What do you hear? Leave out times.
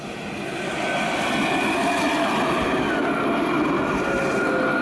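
Alstom Citadis tram approaching and passing close by.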